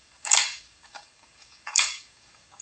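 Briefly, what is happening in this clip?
Nylon spudger prying and scraping at taped-down parts inside a first-generation iPad's opened aluminium case: irregular small clicks, scrapes and crackles as tape and connectors are worked loose.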